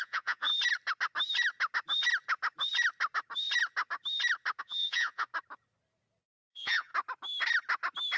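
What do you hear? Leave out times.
Grey francolin (teetar) calling: long runs of rapid, high, repeated notes in three bouts.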